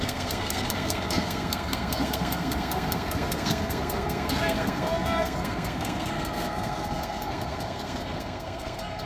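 Western Pacific 1503, an EMD MP15DC diesel switcher, running slowly past close by, its 12-cylinder two-stroke diesel engine running steadily with a quick, regular pulse. The sound eases a little over the last few seconds as the locomotive moves away, and a voice calls out briefly about halfway through.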